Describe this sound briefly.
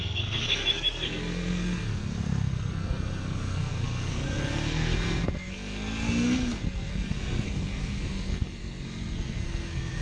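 Kawasaki Ninja 300's parallel-twin engine being ridden, its pitch rising and falling over and over as the rider works the throttle and gears, under steady wind rush on the camera.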